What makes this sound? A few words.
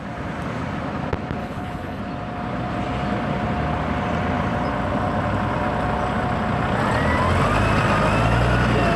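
bus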